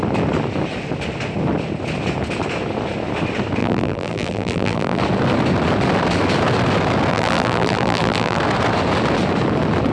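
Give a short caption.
Express train running across a bridge.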